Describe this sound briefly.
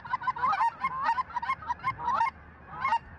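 Goose honking: many rapid, overlapping high honks in two loud bouts, each cutting off abruptly.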